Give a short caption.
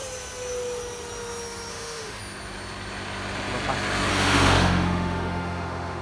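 70 mm electric ducted fan of a scratch-built RC jet whining in flight.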